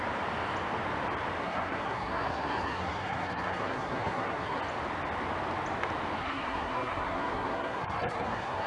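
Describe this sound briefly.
Steady urban background noise, an even traffic-like hum.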